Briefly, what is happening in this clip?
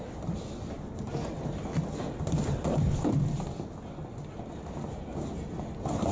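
Boxing gloves smacking against gloves and headgear during sparring.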